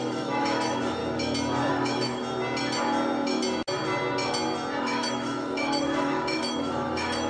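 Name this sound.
church bell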